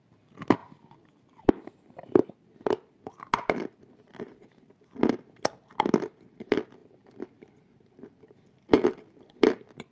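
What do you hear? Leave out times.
Crisp crunching bites and chewing of pressed Turkestan edible clay tiles, close to the microphone.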